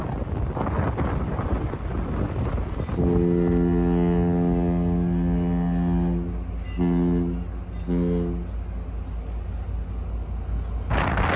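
Horn of the lake freighter CSL Assiniboine sounding one long blast of about three and a half seconds, then two short blasts, a steady low pitch with many overtones. Wind buffets the microphone throughout, most heavily near the end.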